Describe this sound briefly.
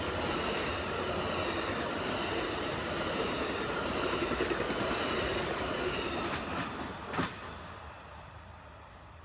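Amtrak passenger train's horn sounding the grade-crossing signal.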